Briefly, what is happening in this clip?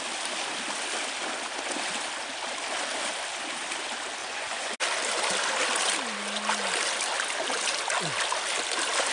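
Shallow rocky stream running steadily, with irregular small splashes as people wade and move their hands and feet through the water.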